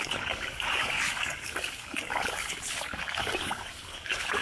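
Hands groping through shallow mud and water, feeling for fish by hand: irregular wet sloshing and splashing, with one sharper splash about half a second in.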